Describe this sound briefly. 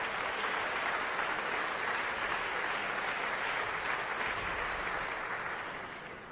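Concert audience applauding, welcoming the conductor onto the podium.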